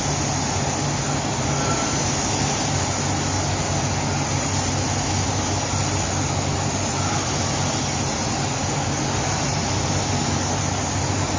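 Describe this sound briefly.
Steady hiss of a compressed-air paint spray gun, over the constant run of a spray booth's ventilation fans with a low, steady hum.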